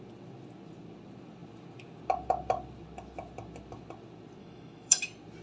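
Metal fork tapping and scraping on a ceramic plate, a quick run of light clinks about two seconds in, then one sharper clink about five seconds in.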